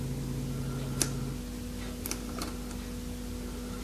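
A quiet room with a steady low hum, one faint click about a second in and two softer ticks a little later, from fingers handling a small plastic model part.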